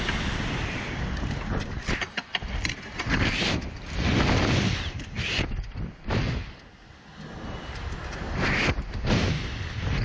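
Wind rushing over the microphone of the camera in a SlingShot reverse-bungee ride capsule as it swings and bounces through the air, rising and falling in gusts with a brief lull late on.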